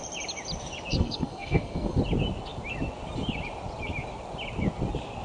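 Small songbirds chirping over and over, with a quick high trill near the start, over a low rumble and a few dull thumps about one and a half seconds in.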